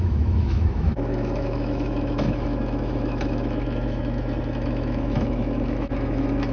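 A motor running with a steady hum; its sound changes abruptly about a second in and then holds steady.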